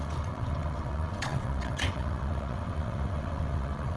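A steady low background rumble with a few short, light clicks and taps from makeup tools being handled, the clearest about a second and a half and two seconds in.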